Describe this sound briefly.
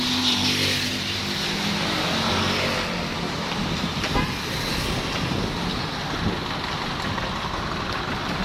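Street traffic: motor vehicle engines running on a city road.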